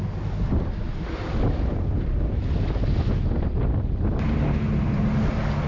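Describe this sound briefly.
Bay boat's outboard engine running under way at speed through rough chop, with water rushing and slapping at the hull and wind buffeting the microphone.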